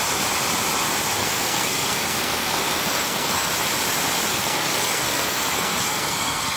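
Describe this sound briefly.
Model jet's turbine engine, rated at about 26 kg of thrust, running hard in a ground run: a loud, steady jet roar with a high whine.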